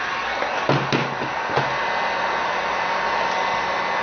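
Handheld electric heat gun running, a steady blowing hiss, while a few sharp knocks from handling the wire and terminal come about half a second in.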